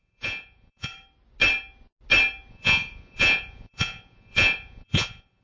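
Hammer blows ringing on an anvil: about ten strikes at a steady pace, a little under two a second, each one ringing out briefly.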